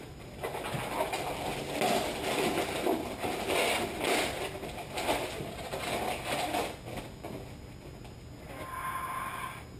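Latex modelling balloons squeaking and rubbing against each other as they are twisted into a balloon animal, with sharp squeaks, the loudest about two and four and a half seconds in.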